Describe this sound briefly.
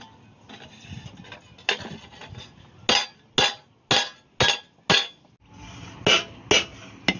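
Hammer blows on the steel of a plough disc on an anvil as it is forged into a shovel.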